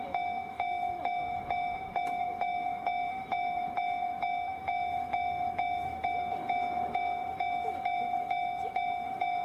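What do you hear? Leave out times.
Japanese level-crossing warning alarm ringing its steady, evenly repeating tone.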